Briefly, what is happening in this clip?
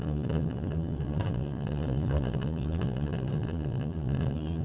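Bus engine and road noise heard from inside the passenger cabin while the bus drives along the road: a steady low hum under a constant rush of tyre and wind noise.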